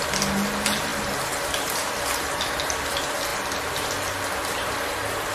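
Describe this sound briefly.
Hot oil sizzling and crackling in a frying pan, a steady fine crackle.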